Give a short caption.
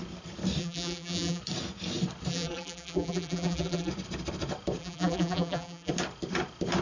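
Transfer tape being rubbed and pressed down over vinyl lettering by hand, a continuous scratchy paper rubbing with many small clicks and crinkles, pressed again because the letters are not lifting off their backing.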